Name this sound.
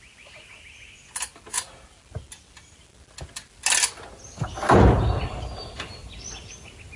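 knocks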